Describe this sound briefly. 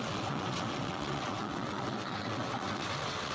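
Stone crusher plant at work: a steady, loud rattling din of machinery and rock as a tipper truck tips stone into the steel feed hopper.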